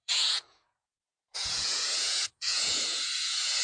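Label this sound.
spray can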